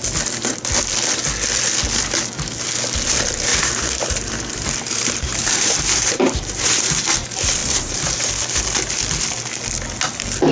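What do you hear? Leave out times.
Thin plastic wrapping bag crinkling and rustling continuously as it is pulled and unwrapped from a small plastic appliance by hand, with a few brief louder handling noises.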